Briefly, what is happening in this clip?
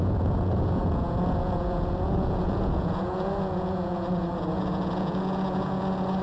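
Blade QX2 AP quadcopter's electric motors and propellers buzzing steadily, heard from its onboard camera.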